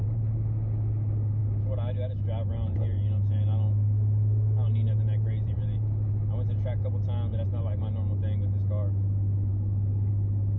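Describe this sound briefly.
Steady low drone of a car cruising, heard from inside the cabin, with no change in pitch.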